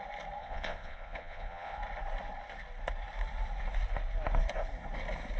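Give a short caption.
A sailing yacht moving under sail: water washing along the hull and wind on the microphone.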